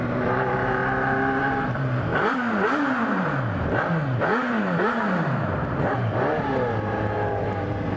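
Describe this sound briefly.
Kawasaki Z1000's inline-four on an open exhaust (just the pipe, no silencer) accelerating through the gears. Its pitch climbs and drops sharply at each shift.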